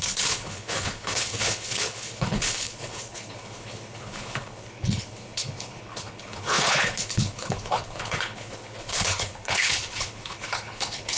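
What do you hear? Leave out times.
A box of trading cards being opened and its packs handled by hand: an irregular run of light clicks, taps and rustles of cardboard and packaging.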